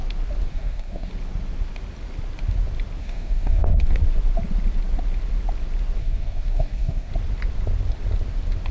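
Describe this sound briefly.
Muffled underwater sound of water and the swimmer's movement.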